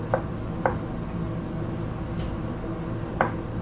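A utensil stirring thick vegetable shortening in a glass bowl, clinking against the glass four times: two taps in the first second and two more near the end.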